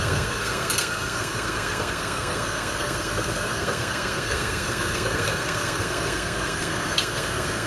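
JCB Fastrac 4220 tractor's 6.6-litre six-cylinder diesel engine running steadily, with two brief sharp clicks, one about half a second in and one near the end.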